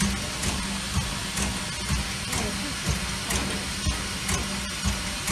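Steam locomotive standing at rest, hissing steadily with a regular puffing beat about twice a second.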